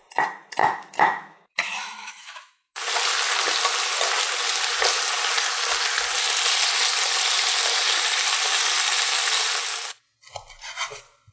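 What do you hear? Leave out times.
Soft rustling and light taps of bread slices being laid on a parchment-lined baking tray.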